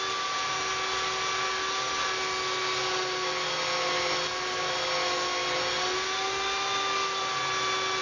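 Electric belt sander clamped on its side, running with a steady motor whine over the hiss of the belt as a wooden board's edge is pressed against it and sanded to shape. The whine dips slightly in pitch around the middle, as the board loads the belt.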